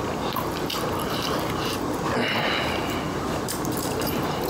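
A person chewing a mouthful of wet burrito, quiet and close, with a few faint clicks and one short, louder noisy sound nearly two and a half seconds in.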